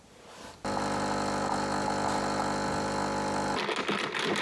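Coffee machine's pump running with a steady buzzing hum for about three seconds, then a straw stirring an iced coffee in a glass jar, clinking against the glass and ice.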